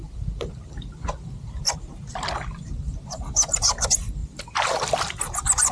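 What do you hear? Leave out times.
Water sloshing and splashing around a person wading waist-deep and pushing a floating efoil board.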